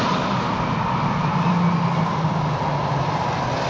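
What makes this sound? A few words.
roller coaster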